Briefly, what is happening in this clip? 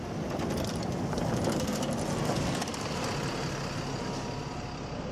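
City bus engine running and pulling away across a bus station, its pitch rising and falling as it accelerates.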